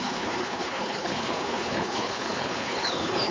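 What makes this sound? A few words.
ocean surf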